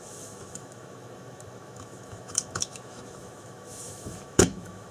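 Small clicks and taps of a bundle of rechargeable battery cells, joined by metal strips, being pressed down into a plastic drill battery housing. There are a couple of quick clicks about two and a half seconds in and one sharper knock near the end.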